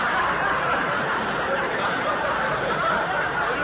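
Studio audience laughing, one long unbroken laugh, heard through an old radio broadcast recording.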